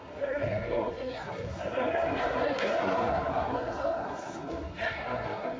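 Indistinct players' voices calling across a large indoor soccer hall, with a few dull thuds of the ball being kicked and knocked about on the turf.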